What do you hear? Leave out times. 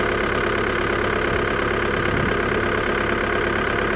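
An engine idling, a steady drone that does not change in pitch or level.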